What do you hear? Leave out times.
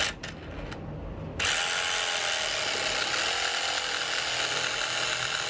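Cordless reciprocating saw cutting through a pine board.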